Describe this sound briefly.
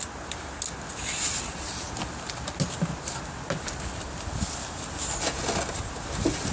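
Ratchet strap being fastened and tightened: irregular metallic clicks and jangles from the steel ratchet buckle, with handling noise in between.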